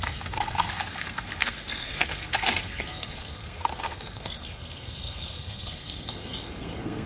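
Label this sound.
bird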